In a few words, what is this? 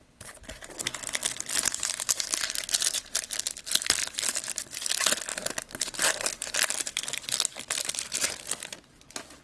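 foil packet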